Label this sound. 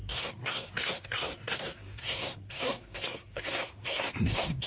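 frost scraping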